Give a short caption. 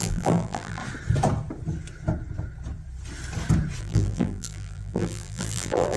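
Irregular light knocks and clicks, about a dozen.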